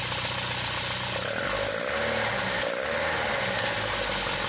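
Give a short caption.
Talbot Sunbeam Lotus's 2.2-litre Lotus twin-cam four-cylinder engine, breathing through twin carburettors with open trumpets, idling on one of its first runs after six years in storage while its cooling system is bled.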